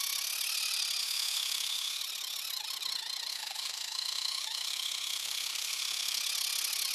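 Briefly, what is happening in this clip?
WPL C24 1/16-scale RC truck's small electric motor and gearbox whining as it drives over dirt, a high steady whine with a rattle.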